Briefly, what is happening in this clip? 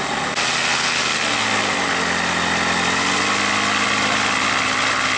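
Light propeller aircraft's piston engine running at low power on the ground.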